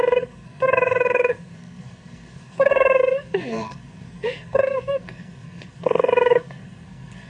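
Young infant cooing: four drawn-out, high, even-pitched coos about a second or more apart, with a few shorter, broken sounds and one falling sound in the middle.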